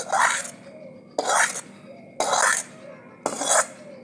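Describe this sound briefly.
Steel ladle scraping and knocking against a black iron kadhai as boiled dal is scooped out of it into a steel bowl.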